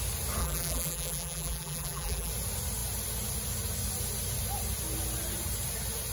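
Steam locomotive standing still and hissing steadily, with a low rumble underneath.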